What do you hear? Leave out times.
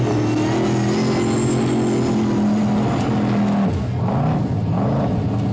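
Formula Offroad hill-climb buggy's engine revving hard, its pitch swinging up and down again and again as the throttle is worked on the climb.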